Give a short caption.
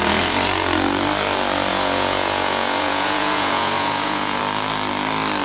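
Dirt bike engine revving hard as it climbs a steep hill, its pitch rising and falling with the throttle.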